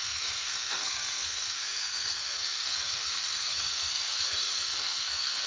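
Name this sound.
gas canister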